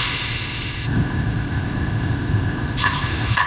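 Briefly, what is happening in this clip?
Onions sizzling in hot oil in a frying pan.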